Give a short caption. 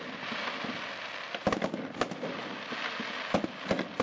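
Aerial firework display: shells bursting in rapid, overlapping bangs over continuous crackle.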